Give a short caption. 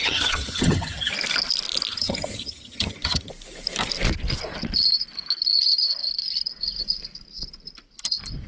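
Insects chirping steadily in summer grass.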